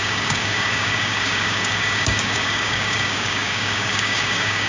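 A few faint keystrokes on a laptop keyboard, the clearest about two seconds in, over a faint steady background hum.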